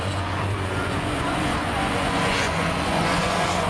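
Engine of a Chevrolet Beretta Eco Stock race car running steadily at racing speed, heard from inside the stripped cabin with road and wind noise.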